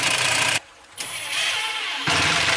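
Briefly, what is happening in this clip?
Milwaukee M12 Fuel cordless driver driving coarse stainless square-drive screws into composite cabinet face frames.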